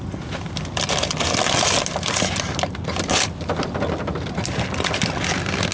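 Paper sandwich wrapper crinkling and rustling in the hand as a burger-style sandwich is held and handled, with soft chewing. The rustling is loudest from about a half to two seconds in, with a sharp crackle a little past the middle.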